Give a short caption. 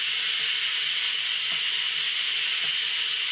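Stainless steel star roller drum with a narrow hot glue seam, running with a pile of pyrotechnic stars tumbling and sliding inside: a steady hiss that starts abruptly when the roller is switched on.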